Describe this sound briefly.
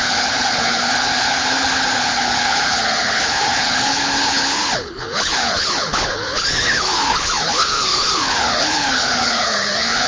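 GEPRC Cinelog35 cinewhoop's brushless motors and ducted propellers whining as picked up by the onboard camera's microphone, the pitch rising and falling with the throttle.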